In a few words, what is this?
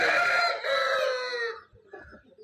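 rooster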